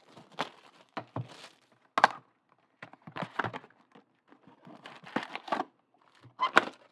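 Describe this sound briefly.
Trading-card pack wrappers crinkling as the packs are pulled out of a box and stacked, with a couple of sharp taps.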